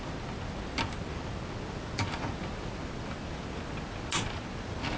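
A few faint clicks as hands handle wires with a pair of snips, then one sharp snap about four seconds in as the snips cut through a plastic cable tie.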